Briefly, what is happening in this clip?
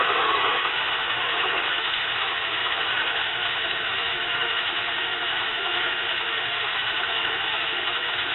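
Small metal lathe running steadily while turning down a steel shaft, the motor and spinning chuck making a continuous machine noise that swells a little in pitch now and then.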